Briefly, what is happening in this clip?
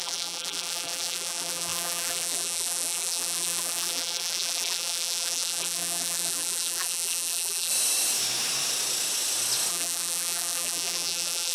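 Outdoor ambience with a steady high-pitched insect drone that shifts pitch a few times and slowly grows louder, with scattered faint ticks and chirps.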